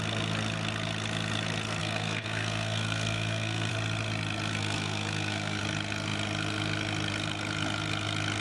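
Cockshutt 35 tractor's four-cylinder engine running steadily at a low, even speed, with no revving.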